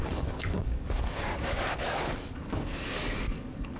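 Biting into a grilled, toasted ciabatta panini and chewing it. The crisp bread crunches in two spells, one around the middle and one near the end.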